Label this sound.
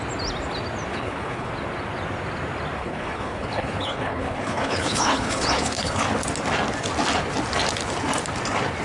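outdoor ambience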